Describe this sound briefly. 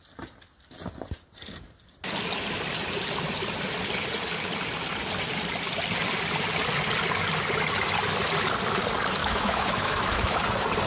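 A few faint knocks.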